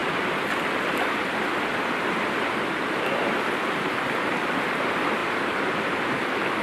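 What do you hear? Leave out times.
River water flowing over a rocky bed: a steady, even rush.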